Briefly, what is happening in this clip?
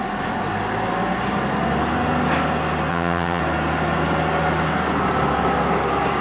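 Large Volvo wheel loader with a log grapple, its diesel engine running steadily as it drives with a load of logs.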